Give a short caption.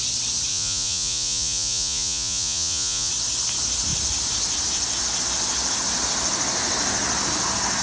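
Cicadas singing in the trees, a steady high-pitched pulsing chorus.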